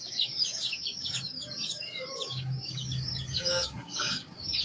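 A group of domestic chicken chicks peeping without a break: many short, high, downward-sliding cheeps overlapping, several a second.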